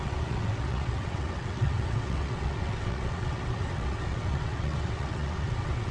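Car engine running steadily at low revs, heard from inside the cabin, with one small knock about one and a half seconds in.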